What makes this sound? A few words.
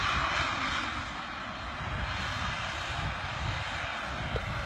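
jet hoverboard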